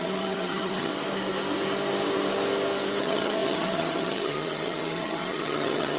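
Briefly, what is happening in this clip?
Hand-held stick blender running steadily in a large pot of cooked courgettes and stock, puréeing them into soup. Its motor hum shifts slightly in pitch a couple of times.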